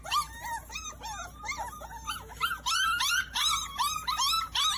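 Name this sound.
puppy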